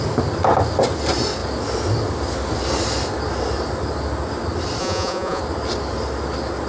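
A sharp click a little under a second in, with a smaller tick just after, from a metal spatula knocking against a metal sheet pan while chocolate frosting is spread. Otherwise a quiet room with a low, steady hum.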